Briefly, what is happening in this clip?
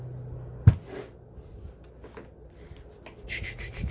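Handling sounds of a small handheld iron being pushed and pressed into the folded edges of a padded cotton bowl holder, with a steady low hum underneath.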